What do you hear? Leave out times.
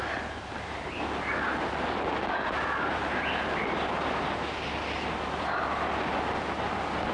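Steady hiss and low hum of an old film soundtrack.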